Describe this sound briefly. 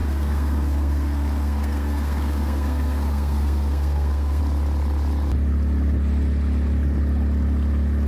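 Small motorboat's engine running steadily under way, a loud low drone.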